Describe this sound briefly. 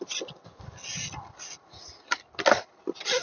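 Skateboard on concrete.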